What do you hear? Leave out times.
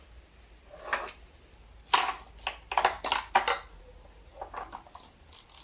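Plastic clicks and knocks from a Toyota Corolla power-folding side mirror's housing and motor unit being handled and fitted together.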